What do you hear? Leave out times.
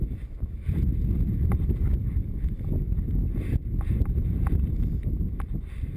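Wind buffeting the camera microphone in a steady low rumble while a paraglider wing is held up in a strong breeze, with a few faint clicks.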